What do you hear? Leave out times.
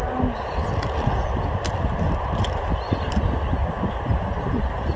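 Quad roller skate wheels rolling and scuffing on a hard outdoor court, a steady low rumble scattered with small clicks and knocks from the skates.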